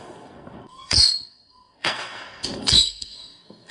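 A few sharp firecracker bangs about a second apart, each with a brief high ringing tail.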